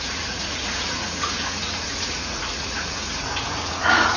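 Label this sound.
shower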